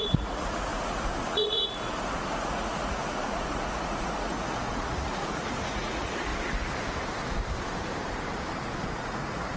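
Steady rushing of rainwater pouring down a rock face and over loose stones. Near the start, two short vehicle horn toots sound over it.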